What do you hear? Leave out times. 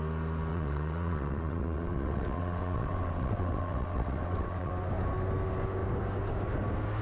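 2001 Yamaha Vino scooter's engine running hard at steady revs as the scooter picks up speed from a slow roll to about 30 mph. The pitch holds level while the speed climbs.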